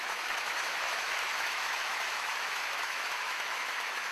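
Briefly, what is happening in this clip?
Live theatre audience applauding.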